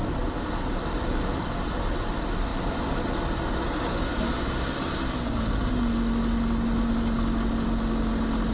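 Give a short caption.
A car driving along, heard from inside the cabin: steady road and engine noise.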